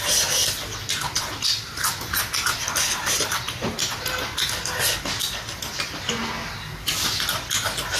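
Close-miked chewing of boiled pork intestine (dồi trường) with fresh greens: wet, crunchy, clicking mouth sounds in two bouts, with a quieter pause in the middle.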